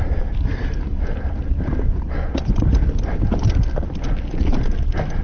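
Mountain bike rattling and knocking over a rough trail at race pace, with wind rumbling on the GoPro's microphone and the rider's hard breathing repeating about twice a second.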